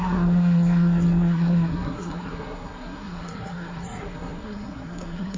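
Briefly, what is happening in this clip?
Distant low rumble of a Falcon 9 rocket's nine Merlin 1D first-stage engines climbing away, heard from the ground.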